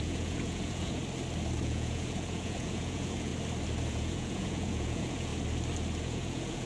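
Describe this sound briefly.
Steady rushing of water with a low rumble underneath, unchanging throughout.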